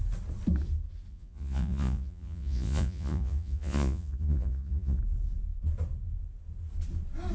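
Cardboard box being opened: a knife slitting the packing tape in several strokes, then the flaps scraping and rustling as they are pulled open. A steady low hum runs underneath.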